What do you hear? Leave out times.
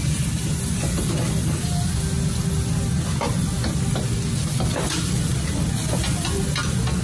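Metal ladle scraping and clanking against a wok in irregular strokes while a stir-fry is tossed over a gas wok burner. The burner runs steadily and the food sizzles underneath.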